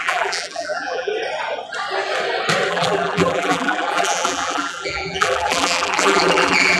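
Badminton rally: rackets smacking a shuttlecock, with the hits starting about halfway through and coming quickly near the end, echoing in a large hall over background voices.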